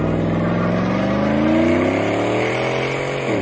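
Pickup truck engine revving steadily higher while the rear tyre spins in a burnout, then the revs drop sharply near the end as the throttle is let off.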